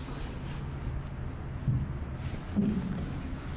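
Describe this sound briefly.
A palm rubbing quickly back and forth across the glass screen of an interactive smart board, wiping off handwriting, in three spells of rapid strokes with a few soft knocks of the hand against the screen.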